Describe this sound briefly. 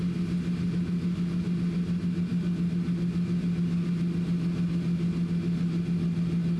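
Airliner cabin noise during taxi: the jet engines run at idle as a steady rumble and hiss.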